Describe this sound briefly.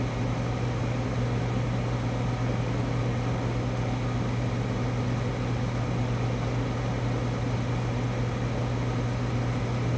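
Restaurant kitchen freezer humming: a steady, unchanging low drone with a faint even hiss over it.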